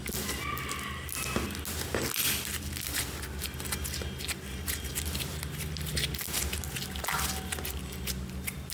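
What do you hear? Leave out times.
Glossy slime being stretched, folded and pressed by hand, giving bursts of sticky crackling and sharp pops between quieter stretches.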